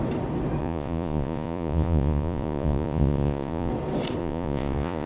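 Steady low harbour rumble with a faint steady hum, like engines or machinery running nearby, with a few faint short ticks over it.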